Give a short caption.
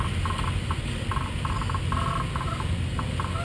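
Birds calling: short pitched calls, scattered irregularly and repeating all through, over a steady low rumble.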